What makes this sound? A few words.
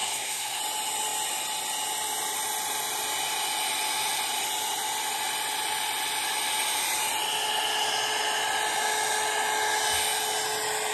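hair dryer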